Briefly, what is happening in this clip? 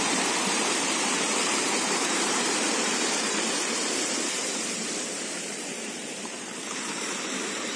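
Sea surf.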